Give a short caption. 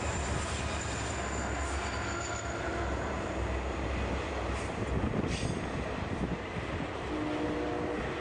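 A long passenger train of circus cars rolling past at speed, its wheels clicking and rumbling over the rails.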